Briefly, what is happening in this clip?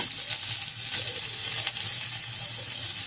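Chopped garlic sizzling in hot oil with browned cumin in a metal kadhai, stirred with a metal spatula that scrapes against the pan.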